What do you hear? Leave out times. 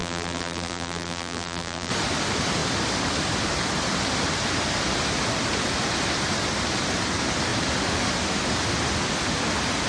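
Iguazu Falls, many cascades pouring over the cliffs: a steady, even rush of falling water with no change in level.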